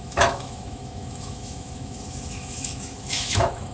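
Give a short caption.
A spatula stirring food in a frying pan: a handful of short knocks and scrapes.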